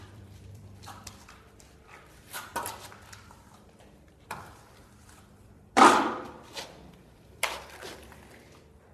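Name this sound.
plastering trowel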